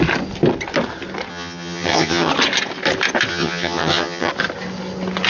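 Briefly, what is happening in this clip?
Segway Ninebot Max G2 electric scooter being ridden: a steady low hum that comes and goes, with irregular sharp knocks and clatters from the scooter jolting over bumps.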